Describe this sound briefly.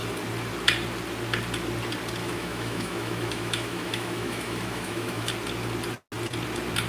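Fireplace crackling: irregular sharp pops and snaps over a steady low hum and hiss.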